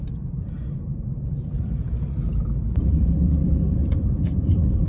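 Steady low rumble of a car's engine and tyres, heard from inside the cabin while driving; it grows louder about three seconds in.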